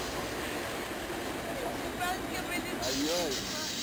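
VIA Rail passenger cars rolling steadily across an overpass, wheels running on the rails, with a voice heard near the end.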